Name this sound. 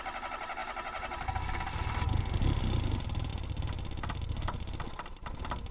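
car engine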